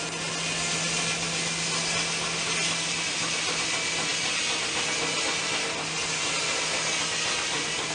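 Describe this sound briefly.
Circular sawmill blade, powered by a Keck-Gonnerman steam traction engine, cutting lengthwise through a log: a loud, continuous rasping cut over a steady hum from the spinning blade and drive.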